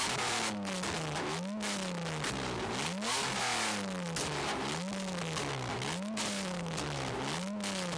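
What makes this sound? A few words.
car exhaust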